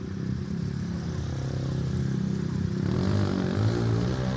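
Motorcycle engine of a tricycle (motorcycle with sidecar) running under way in traffic, heard from the ride; it holds a steady pitch, then from about three seconds in its pitch rises and falls.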